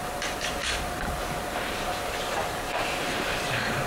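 Still-camera shutter clicking a few times at irregular intervals, the loudest click a little under a second in, over a faint steady hum.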